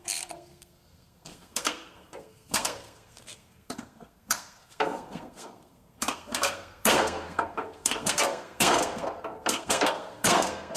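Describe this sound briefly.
Hand ratchet and socket clicking on the latch and bracket bolts of a SuperATV UTV door as they are tightened, with a string of metallic clicks, clunks and knocks from the tool and the door hardware.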